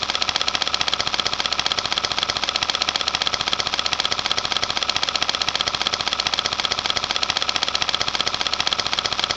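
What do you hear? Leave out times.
Film projector running: a steady, rapid mechanical clatter that does not change.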